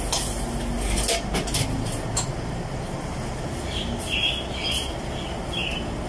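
A person chewing a mouthful of food close to the microphone, with wet mouth clicks and smacks. The sharpest click comes about a second in.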